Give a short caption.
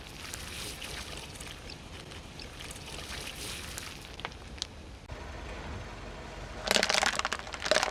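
Car tyre slowly rolling over and crushing plastic cups and bottles filled with liquid and water beads: plastic crackling and popping.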